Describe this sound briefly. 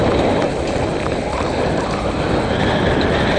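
Mountain bike rolling fast down a dirt singletrack.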